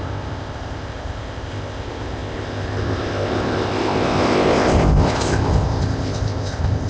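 A motor vehicle passing close by on the street, its engine and tyre rumble growing louder to a peak about four and a half seconds in, then fading as it moves away.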